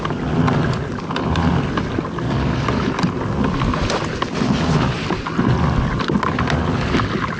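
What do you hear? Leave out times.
Wind on the microphone and water moving around a kayak at sea, a steady low rumble with scattered sharp ticks of raindrops.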